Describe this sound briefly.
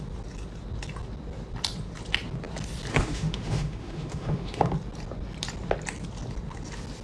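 Close-up eating sounds of a person biting into and chewing a whole cooked lobster: about a dozen sharp cracks and crunches of shell and meat over wet chewing.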